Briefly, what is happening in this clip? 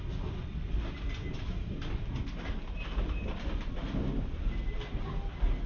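Airport boarding-corridor ambience as passengers walk to the plane: a steady low rumble with clattering footsteps and a few short high beeps.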